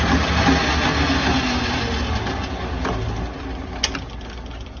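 A manual Logan metal lathe running with its steady motor and gear whir, then switched off and spinning down over the second half, its hum dying away. A single sharp click sounds about four seconds in.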